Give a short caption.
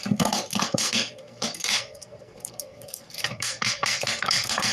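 Plastic squeeze bottle of thick gel cleaner squeezed hard by hand, the gel spurting and squelching out onto wet sponges with quick crackling and popping. It comes in stretches.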